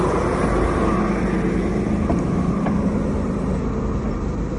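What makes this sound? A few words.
diesel locomotive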